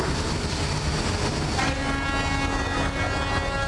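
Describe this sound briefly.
Theme-park disaster effects: steady rain and rushing-water noise with gas flame bursts.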